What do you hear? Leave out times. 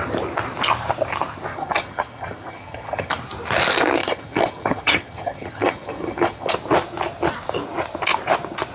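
Close-miked chewing and biting of rice and curry eaten by hand, with many sharp, irregular wet mouth clicks and smacks.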